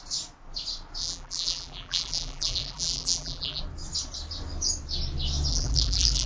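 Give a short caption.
Sparrows chirping in a quick, unbroken run of short high notes.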